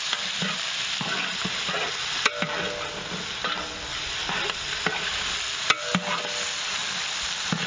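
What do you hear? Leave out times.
Chopped onions sizzling as they fry in hot sesame oil in a large metal pot. A ladle stirs them, scraping and knocking against the pot with a few short metallic rings.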